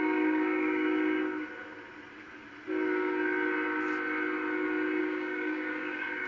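Union Pacific diesel locomotive's Nathan K5HL five-chime air horn sounding two long blasts, with a short break between them about one and a half seconds in. It is heard through a computer's speakers from a webcam stream.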